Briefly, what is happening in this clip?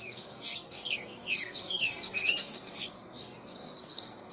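An ultramarine grosbeak (reinamora) singing from its cage: bursts of fast high trills mixed with quick downward-slurred whistles, phrase after phrase with short pauses between.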